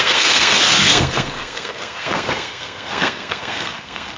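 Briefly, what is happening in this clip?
A tarp being pulled out and shaken open.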